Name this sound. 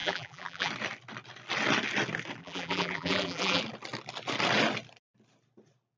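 plastic bag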